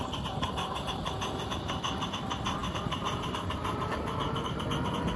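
Small live steam De Winton locomotive passing close by, its exhaust beating through a Summerlands Chuffer in quick, even chuffs, about five a second.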